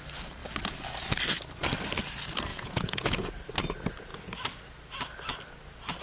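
Footsteps and rustling gear as a player runs through dry grass, then sharp clicks of airsoft guns firing in short bursts of two or three shots.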